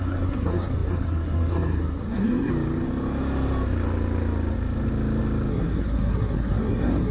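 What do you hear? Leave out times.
Off-road side-by-side's engine running while driving on a trail, its pitch rising and falling as the throttle opens and closes.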